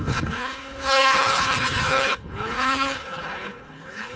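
Snowmobile engine revving hard in deep snow. The pitch climbs quickly and holds high for over a second, then cuts off sharply. It revs up again and falls away, with a smaller blip near the end.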